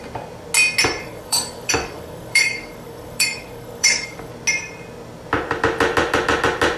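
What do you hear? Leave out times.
Metal spoon clinking against a glass measuring cup and the blender jar as soaked chia seed gel is scooped out and knocked off.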